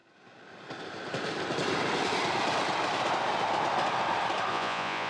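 Passenger train rolling past close by, a steady rumble of coach wheels with a fast clatter over the rail joints, fading in over the first second or so.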